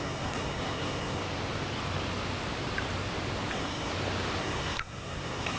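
Steady outdoor background hiss with a low hum, a few faint brief chirps, and a sharp click about four and a half seconds in.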